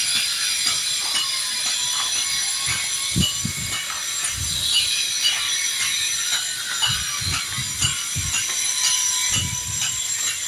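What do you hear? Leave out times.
Steady high-pitched insect chirring with a regular ticking pulse, from the surrounding tropical vegetation, and scattered low thumps of footsteps on the brick path.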